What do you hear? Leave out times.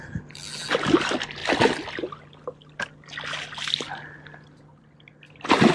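A hooked snook thrashing in shallow water at the shore, splashing in four bouts.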